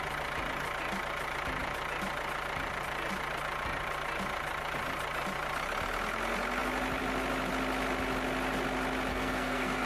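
Battery-powered ride-on toy cars' electric motors running with a steady hum as one tows the other, stuck in mud, on a tow strap. About six seconds in, a second, higher hum joins and the sound gets a little louder.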